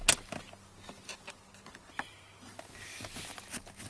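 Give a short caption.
Hard plastic door trim on a Nissan Frontier being pried up with a small flathead screwdriver: scattered sharp clicks and scrapes as the armrest switch panel is worked loose. It ends in a burst of loud snaps and knocks as the panel comes up.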